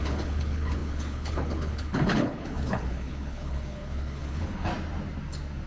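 Heavy diesel engine running steadily with a low drone, scattered knocks, and a louder swell of noise about two seconds in.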